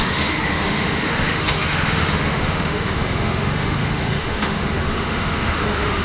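Outdoor street background: a steady low rumble with a few light footsteps.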